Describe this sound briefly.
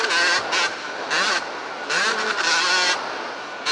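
65cc two-stroke motocross bike engine revving up and down with the throttle, heard from on board with bursts of wind noise on the microphone.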